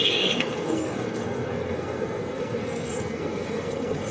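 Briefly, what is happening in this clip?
Several short vehicle horn toots at intervals over a steady background of road traffic.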